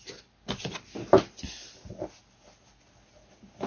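Small taps and clicks of cards and a plastic die being handled and set down on a cloth-covered table, a handful of short knocks with a soft sliding rustle in between.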